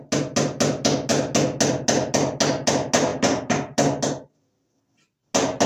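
Rapid hammering, about four strikes a second, with a hand tool used as a makeshift hammer against an overhead wooden floor joist. The strikes stop for about a second, then three more come near the end.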